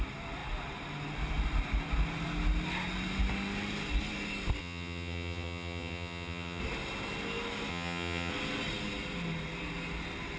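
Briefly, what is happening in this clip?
Mitsubishi Lancer Evo Tommi Mäkinen's turbocharged 2.0-litre four-cylinder engine heard from inside the cabin, under way on a track, its pitch rising and falling several times as it pulls and eases off. Bouts of low thumps run underneath.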